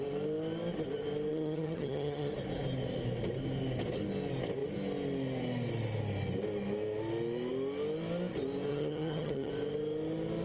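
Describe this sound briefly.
Dacia Duster No Limit race car's engine heard from inside the cockpit, revving hard and climbing in pitch through the gears with quick drops at each upshift.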